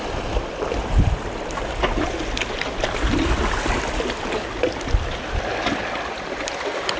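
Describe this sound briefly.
Gusty wind rumbling on the microphone over the steady wash of the sea against rocks, with a few light clicks and rustles from handling the fishing rod and spinning reel.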